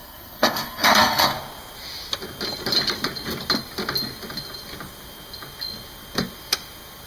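Metal parts of a Lucas portable sawmill being handled during disassembly: a loud clatter of knocks about a second in, then light irregular ticking and clicking, and two sharp knocks near the end.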